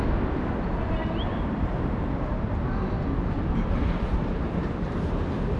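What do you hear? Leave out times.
Paris Métro train running, a loud steady rumble with a few faint high squeaks.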